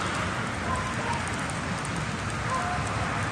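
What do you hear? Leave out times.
Outdoor wood bonfire burned down to glowing embers and low flames, crackling softly over a steady hiss.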